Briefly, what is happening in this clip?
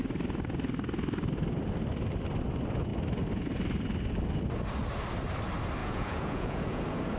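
MV-22 Osprey tiltrotor's engines and proprotors running as a loud, steady rumble.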